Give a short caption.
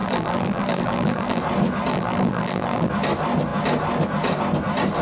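HP DeskJet 2820e inkjet printer printing a page.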